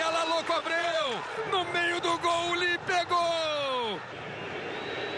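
A man's voice speaking in drawn-out phrases for about four seconds, then steady stadium crowd noise.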